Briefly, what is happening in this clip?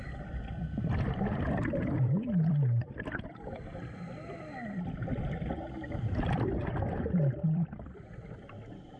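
Scuba diving heard underwater: the regulator's exhaled bubbles gurgling, with low moaning tones that rise and fall in pitch several times.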